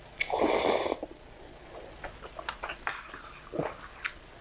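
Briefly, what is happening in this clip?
A person slurping noodles with long breathy draws and several loud short slurps, with small wet chewing clicks in between.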